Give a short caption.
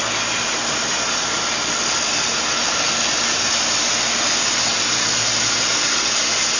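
Gilbert American Flyer HO model locomotives running on the layout with freight cars in tow: a steady whirring hiss of their small electric motors and the wheels on the track.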